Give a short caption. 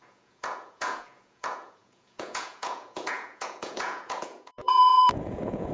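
Several people doing a slow clap.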